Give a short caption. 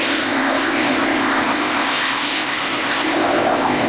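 Haas wafer baking line running.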